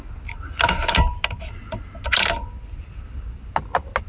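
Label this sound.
rifle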